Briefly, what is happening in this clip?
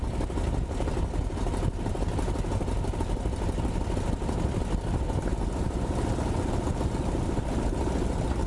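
The reproduction Spirit of St. Louis's piston aero engine, heard from inside the cabin.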